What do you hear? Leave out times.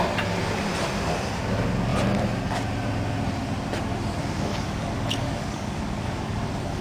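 Chrysler Town & Country minivan's V6 idling steadily through a homemade Coca-Cola can exhaust tip.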